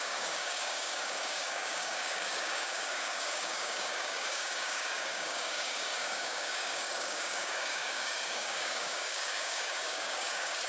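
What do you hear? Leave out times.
Small turbine helicopter running on the ground with its rotors turning: a steady high turbine whine over broad rotor and engine noise.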